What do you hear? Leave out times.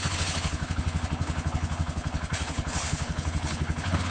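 A few scraping knocks of snow shovelling.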